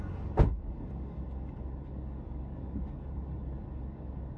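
Car running, with a steady low rumble heard from inside the cabin, and a single loud thump about half a second in.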